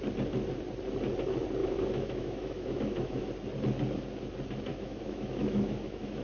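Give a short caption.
Steady low rumble of a train running, heard from inside its van.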